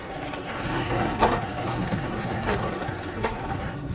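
Steady outdoor street background noise with a few faint knocks or clicks scattered through it.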